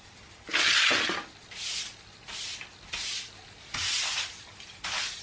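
Broom bristles sweeping across a hard wood-look floor in short strokes, roughly one a second, the loudest about half a second in.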